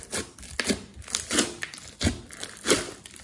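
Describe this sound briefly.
Hands squeezing and kneading a large mass of glossy slime mixed with clay.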